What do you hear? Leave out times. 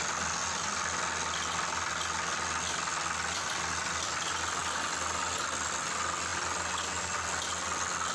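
Small hydraulic borewell drilling rig running steadily as it drills a water bore: a constant machine noise with a steady low hum and no change in pace.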